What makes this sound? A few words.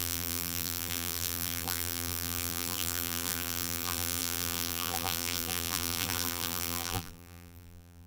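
water tap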